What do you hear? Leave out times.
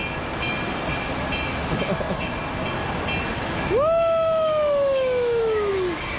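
Indoor water park din: steady rushing and splashing water with a background crowd.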